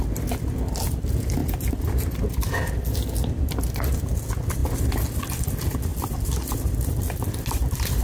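A dog gnawing and licking meat off a cooked pork baby back rib held in someone's hands: faint, irregular clicks of chewing and licking.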